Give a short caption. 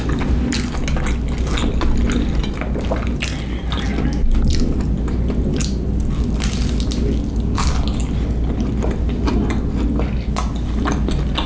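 A person chewing and crunching fried food close to the microphone.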